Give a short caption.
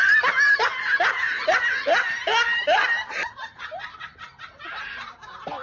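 A person laughing: a wavering drawn-out voice.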